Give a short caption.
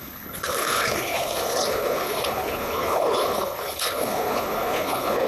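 Skateboard on a concrete bowl.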